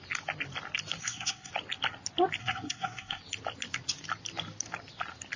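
Puppy lapping liquid from a shallow plastic lid: quick wet clicking laps, several a second, with a short squeak about two seconds in.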